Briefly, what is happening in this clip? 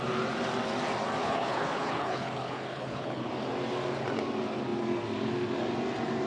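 A field of dirt-track stock cars accelerating on a green-flag restart, several engines running hard at once.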